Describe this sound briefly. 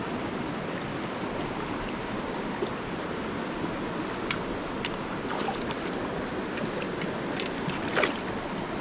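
Steady rush of a small stream's shallow current flowing past.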